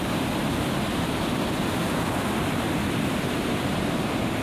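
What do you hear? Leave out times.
Heavy ocean swell breaking and surging against the rocks of a headland.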